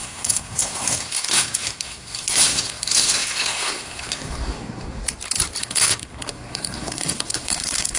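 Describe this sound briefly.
Thin dry twigs being snapped off a branch by hand, an irregular run of sharp cracks and rustles that come in clusters.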